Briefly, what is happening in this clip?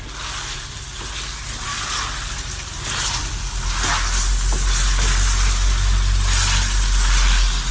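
Chicken pieces sizzling on high heat in an aluminium pot while they give off their water, stirred with a wooden spoon in repeated scraping strokes.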